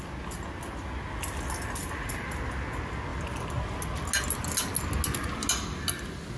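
Footsteps and camera handling over a steady low rumble, then a run of sharp clicks and clinks from about three and a half seconds in as a glass door with metal bar handles is pushed open and walked through.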